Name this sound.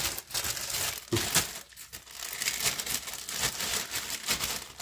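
plastic bag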